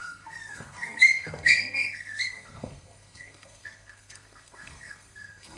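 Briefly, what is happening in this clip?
Young Finnish Lapphund puppies, a few weeks old, whimpering and squeaking in several short bouts, with rustling and small knocks from movement on the bedding between them.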